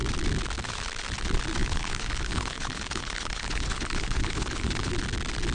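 Wind buffeting an outdoor microphone: an uneven, gusting rumble with a steady hiss over it.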